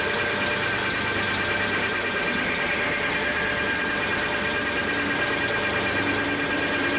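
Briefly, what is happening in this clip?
A Merseyrail Class 507/508 electric multiple unit standing at the platform, its underfloor auxiliary equipment running with a steady high whine over a low hum.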